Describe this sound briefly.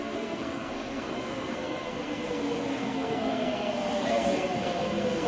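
Hokuso Railway 9100 series electric train braking into an underground station, its Toyo GTO-VVVF inverter and traction motors whining in several tones that glide downward as it slows. The sound grows louder as the train approaches.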